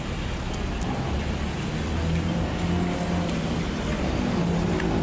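Steady traffic noise with a motor vehicle engine running close by, under a few faint sharp clicks as a cleaver cuts through the crisp skin of a whole roast pig; the clearest click comes about four and a half seconds in.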